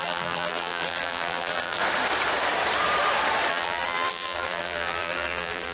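Audience applause dying away gradually, with a few faint voices in the crowd.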